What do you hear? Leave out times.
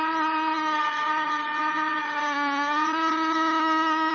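Husqvarna 395XP two-stroke chainsaw on a 36-inch bar running at full throttle in a long rip cut along a log on an Alaskan chainsaw mill.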